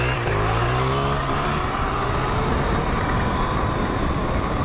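Electric dirt bike accelerating flat out across grass, with heavy wind rush on the microphone over a faint steady motor whine. A pitched motor sound falls away during the first second or so.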